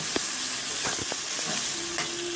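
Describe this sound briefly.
Marinated soya chunks and curd sizzling in hot oil and fried masala in a metal kadai. A spatula scrapes and knocks against the pan as they are stirred in.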